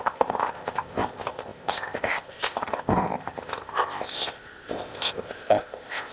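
Hands handling packaging while unpacking a box: irregular rustling and crinkling with small clicks and knocks.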